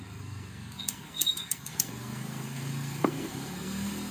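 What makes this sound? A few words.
vehicle engine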